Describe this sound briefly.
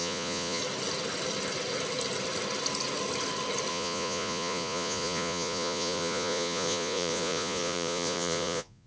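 Toilet tank's float-cup fill valve running, a steady hiss of water refilling the tank.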